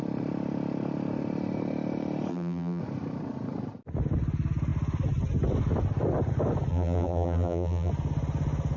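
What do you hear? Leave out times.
Royal Enfield Bullet 350 single-cylinder motorcycle engine running steadily under way, with a fast even pulsing.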